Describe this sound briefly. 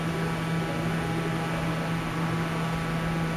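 A steady mechanical hum with a strong constant low tone and fainter steady higher tones above it, unchanging throughout.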